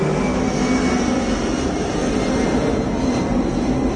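Airplane flying over: a loud, steady engine noise.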